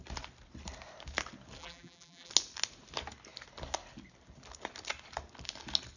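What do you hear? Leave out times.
Butter slime being kneaded by hand with Model Magic clay worked into it, squishing and crackling.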